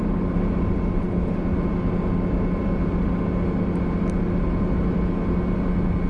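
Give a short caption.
Steady running noise inside Hamburger Hochbahn vehicle 7143: a constant low hum with two steady high-pitched whines over it, unchanging throughout.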